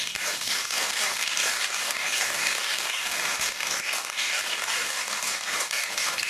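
Audience applauding: dense, even clapping from many hands that stops abruptly near the end.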